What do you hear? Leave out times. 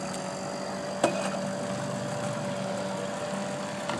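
An engine running steadily at an even speed, a constant hum.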